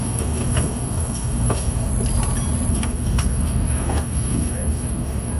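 Scattered light metallic clicks and taps, a few a second and unevenly spaced, as a mounting bolt is fitted to a power steering pump. A steady low hum runs underneath.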